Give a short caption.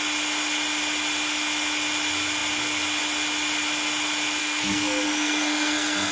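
CNC stepper motors whine in steady tones as the gantry moves, with a few scattered clicks.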